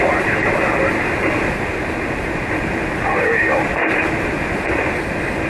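Hiss from an Icom IC-706MKIIG's receiver on the 75-metre band, the audio cut to a narrow voice passband. A faint, garbled voice comes through weakly a little past two and a half seconds in, with a short crackle about three and a half seconds in.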